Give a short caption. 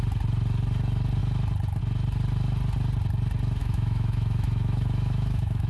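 Honda CB350 RS's 348 cc air-cooled single-cylinder engine running steadily at the exhaust, with throttle slightly raised; loud, about 90 to 97 dB on a meter at the silencer tip.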